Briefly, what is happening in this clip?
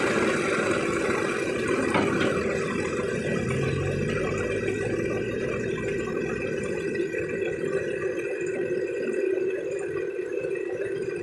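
Heavy tow truck's diesel engine running steadily close by during a recovery pull.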